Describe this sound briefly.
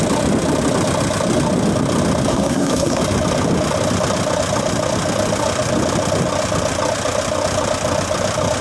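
Vintage tractor engine running steadily.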